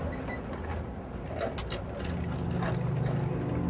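A jeepney's engine idling: a low steady hum that grows a little stronger about halfway through, with a few short clicks and knocks.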